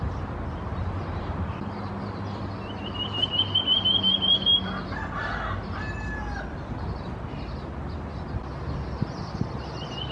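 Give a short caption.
Common Iora (Aegithina tiphia) calling.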